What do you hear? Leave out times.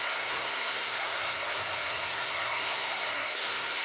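Handheld electric car polishing machine running steadily, its foam pad spreading car wax over a painted panel.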